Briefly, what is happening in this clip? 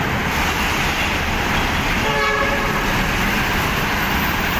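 Steady city road traffic.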